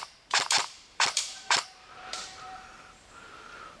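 Airsoft gun firing about seven sharp shots in under two seconds, most in quick pairs, with a last fainter shot just after.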